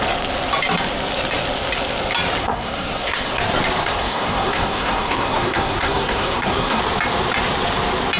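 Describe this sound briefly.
Noodles, bean sprouts and egg sizzling in oil in a large shallow pan and on a flat griddle, with metal spatulas scraping and clinking against the hot metal again and again.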